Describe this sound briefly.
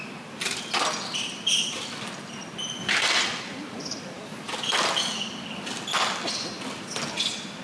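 Squash rally.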